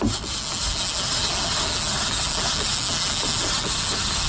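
Yamaha 300 outboard running at trolling speed, a steady engine drone under wind and water noise, with a short rising-and-falling tone about a third of a second in.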